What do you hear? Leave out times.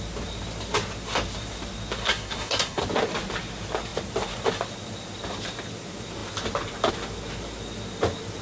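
Cardboard trading-card boxes and their plastic shrink wrap being handled.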